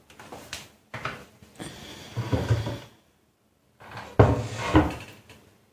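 Kitchen cupboard doors being handled and shut: a few light clicks and rustles, then a thud as a door closes about four seconds in.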